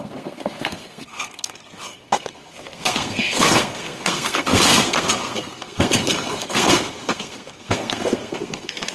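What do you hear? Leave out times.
Billhook knife chopping again and again into the fibrous stalk of a palmyra palm fruit bunch, making sharp cracking strokes at an irregular pace with crunching between them.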